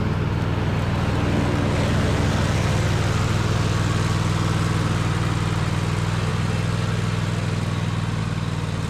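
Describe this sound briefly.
Toro TimeCutter MR 4275 MyRIDE zero-turn mower running steadily while mowing tall grass, its engine drone unbroken.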